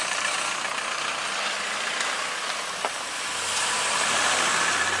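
A minivan passing close on the street, its tyre and engine noise swelling toward the end, over steady traffic noise. A single sharp click about two and a half seconds in.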